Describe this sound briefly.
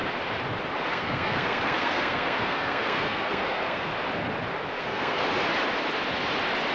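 Sea surf washing onto a beach in a steady rushing wash, with wind buffeting the microphone in irregular gusts.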